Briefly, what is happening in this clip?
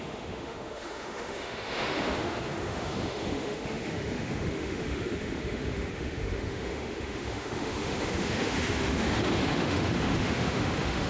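Ocean surf breaking and washing around pier pilings and a rock breakwater, a steady rushing wash.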